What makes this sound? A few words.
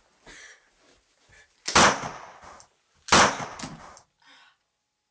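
gunshot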